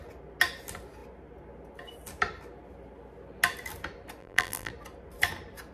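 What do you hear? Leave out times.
Chef's knife dicing carrots on a granite cutting board.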